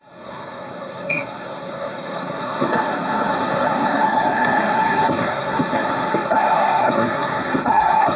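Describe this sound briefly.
Keyline Laser 994 key-cutting machine: its control panel beeps about a dozen times, some short and some held.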